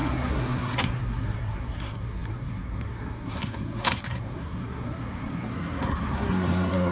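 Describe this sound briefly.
Metal lock hardware and packaging rattling and clinking as a tool chest drawer of lock parts is rummaged through, with scattered sharp knocks, over a steady low rumble.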